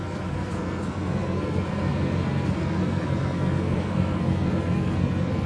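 Packaged air-cooled air-conditioning unit running: a steady low machine hum with an even hiss over it.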